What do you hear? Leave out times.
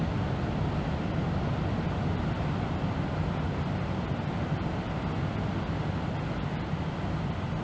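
Steady, deep brown noise of a beach recorded from indoors, a low rumble strongest in the bass with no distinct wave surges or other events.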